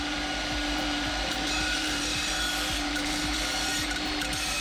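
Floor-standing belt grinder running, with steel angle iron held against the abrasive belt: a continuous grinding rasp over a steady hum, taking the burrs off the cut ends.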